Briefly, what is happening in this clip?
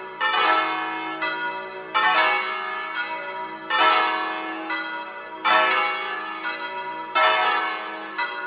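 Full peal of five swinging church bells, cast by Colbachini of Padua in 1948 and tuned E, F-sharp, G-sharp, A and B, ringing together.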